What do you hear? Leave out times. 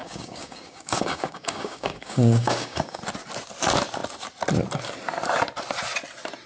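Clear plastic toy-car packaging being handled and pried open by hand: irregular clicks, snaps and crinkles of the plastic.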